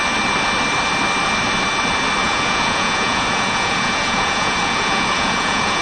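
Steady background hiss and hum of the room and recording microphone, with a faint steady high whine and no other events.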